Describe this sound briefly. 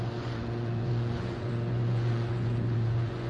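Outboard motor pushing a small inflatable dinghy at a steady speed, with a constant engine hum and water rushing at the stern.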